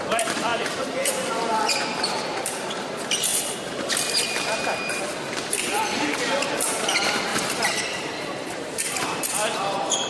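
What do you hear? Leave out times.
Foil fencers' footwork on the piste: an irregular string of sharp knocks, stamps and clicks, with voices in the background of a large hall.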